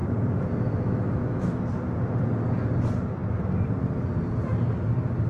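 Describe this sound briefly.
Steady engine hum and tyre noise heard from inside a moving road vehicle, with faint clicks now and then.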